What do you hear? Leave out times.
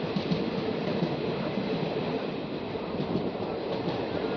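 Express train coaches running at speed, heard from an open doorway: loud, steady wheel-on-rail running noise with a steady hum.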